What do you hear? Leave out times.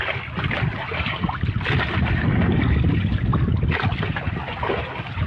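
Wind buffeting the microphone over water sloshing against a small boat's hull, rising and falling in surges.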